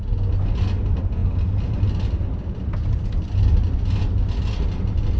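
A car ferry's hull breaking through broken sea ice: a continuous low rumble with irregular crunching and crackling on top.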